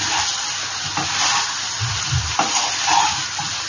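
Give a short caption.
Wooden spatula stirring bread cubes, potato and onion in a non-stick frying pan.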